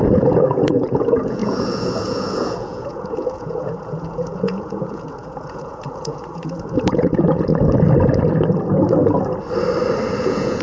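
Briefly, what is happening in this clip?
Scuba diver breathing through a regulator underwater.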